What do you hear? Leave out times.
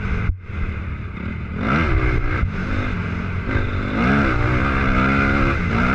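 Motocross bike engine revving hard and rising and falling in pitch as the rider accelerates, shifts and shuts the throttle around the track, with many brief sudden drops. It is heard from a helmet-mounted camera, with a steady rush of wind noise over the engine.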